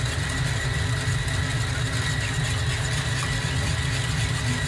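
Steady low rumble of commercial kitchen equipment running, with a faint thin high whine over it.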